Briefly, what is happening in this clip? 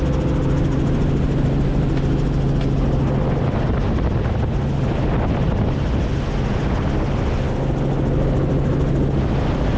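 Helicopter in flight, heard from on board: a steady loud rotor and engine drone with a low hum and rushing air that does not change.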